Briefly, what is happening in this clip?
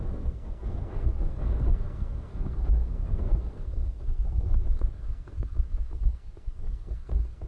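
Muffled sound of a mountain bike ridden over a rough, rocky dirt singletrack, heard through a defective GoPro microphone: a low wind rumble on the mic with frequent knocks and rattles from the bike over the ground.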